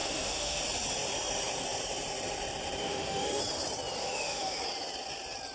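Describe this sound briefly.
Handling clicks.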